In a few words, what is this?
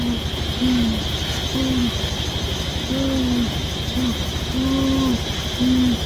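hooting call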